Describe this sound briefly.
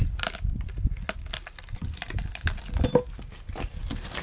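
Hickory log round being pried apart along its split: a run of sharp cracks and creaks as the wood fibres tear, mixed with knocks and scraping of the split halves and the splitting tool.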